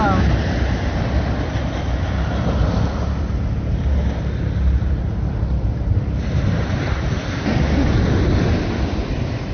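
Small waves washing onto a sandy beach, with wind rumbling on the microphone; the wash swells a little about eight seconds in.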